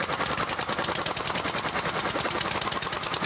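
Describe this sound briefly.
Orsi Argo hot-bulb tractor's single-cylinder two-stroke engine working at full throttle under plough load, its exhaust firing in a fast, even stream of loud pops.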